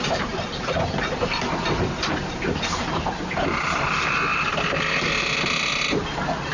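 Scattered knocks, clicks and creaks from someone moving about inside a small yacht's wooden cabin, over a steady low rumble. About three and a half seconds in, a higher, steady sound joins for roughly two and a half seconds, then stops suddenly.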